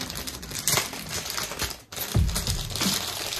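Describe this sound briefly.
Clear plastic bag of small screws being crinkled and worked open by hand.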